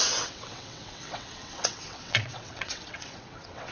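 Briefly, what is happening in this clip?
Close-miked eating: biting and chewing tender sauced lamb leg meat pulled off the bone, with wet mouth clicks and smacks at irregular moments.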